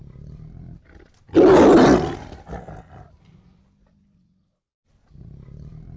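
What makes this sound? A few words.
tiger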